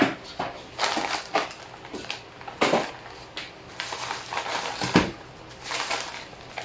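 Packaging rustling and crackling as a lightweight tripod is unpacked by hand, with a few louder handling knocks.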